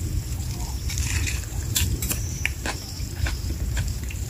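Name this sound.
chewing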